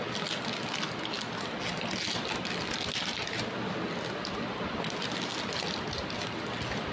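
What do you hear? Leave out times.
Plastic courier packaging crinkling and rustling as it is handled and cut with scissors: scattered short crackles over a steady low hiss.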